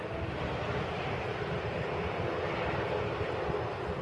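Engines of an ATR 72-500 turboprop airliner running steadily as it moves along the runway, a continuous even engine noise.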